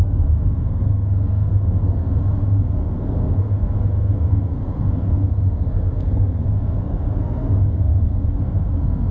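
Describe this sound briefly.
Steady low rumble of a van's engine and tyres on the road, heard from inside the cabin while driving.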